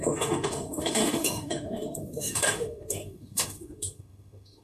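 Slurping instant noodles, with a fork clinking against the bowl a few times; the sharpest clink comes about two and a half seconds in.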